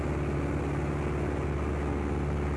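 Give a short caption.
Light aircraft engine and propeller droning steadily at cruise, heard from inside the cabin of the Champ.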